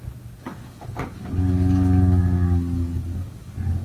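A couple of soft clicks, then one low steady hummed note held for about a second, from a person's voice.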